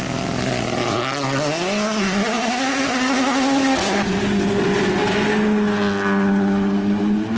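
Rally car engines at full throttle on a gravel stage. First, a note rises in pitch through the gears. About three and a half seconds in, it changes to a Škoda Fabia RS Rally2's turbocharged four-cylinder holding a steady high-revving note as it slides past.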